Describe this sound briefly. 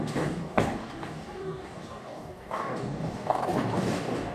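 People talking in a busy bowling alley.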